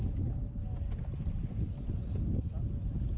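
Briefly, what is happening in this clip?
Wind buffeting the microphone on a small boat at sea, with water against the hull, in a steady rumble, and a faint steady hum throughout.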